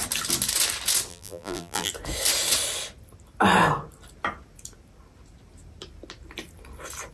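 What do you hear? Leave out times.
Metal chopsticks clicking and scraping against a foil-lined tray and a bowl while picking up small scraps of noodles, with chewing in between.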